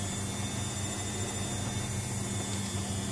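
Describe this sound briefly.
Luxor WM 1042 front-loading washing machine on its 1000 rpm spin with an unbalanced load.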